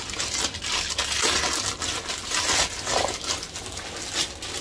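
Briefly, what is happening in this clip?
Thin plastic bag crinkling and rustling in irregular crackles as a pair of shoes is worked out of it.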